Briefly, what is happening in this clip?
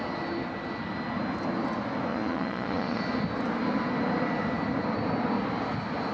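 Lufthansa Airbus A340's four jet engines on short final and in the landing flare over the runway, just before touchdown: steady jet noise with a thin high whine. It starts abruptly at a cut.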